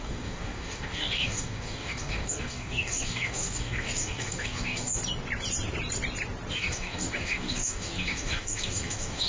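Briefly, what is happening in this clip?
Background birdsong: many small birds chirping and twittering.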